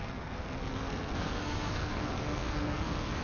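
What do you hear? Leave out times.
RC Corsair warbird's motor and propeller heard from a camera on board.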